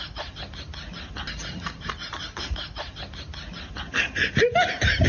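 A cat's paws tapping and scrabbling on a wooden floor in a quick run of light taps as it hops sideways. Near the end a louder voice cuts in.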